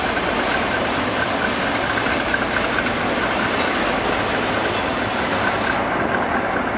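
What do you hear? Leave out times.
Freight train passing close by.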